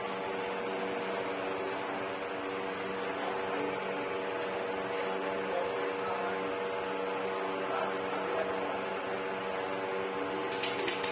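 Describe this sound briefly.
Bamboo siam si fortune-stick cylinders shaken hard and fast.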